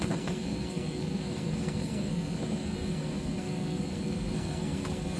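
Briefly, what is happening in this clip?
Cabin noise of a jet airliner taxiing onto the runway: a steady low rumble from the engines and airframe, with a few faint held tones in the hum.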